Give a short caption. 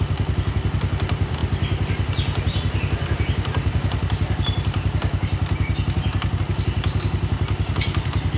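Honda Supra motorcycle's single-cylinder four-stroke engine idling steadily with a fast, even beat.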